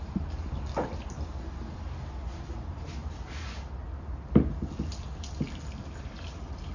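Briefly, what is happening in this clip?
Water poured from a glass measuring cup into a potted plant standing in a stainless steel sink.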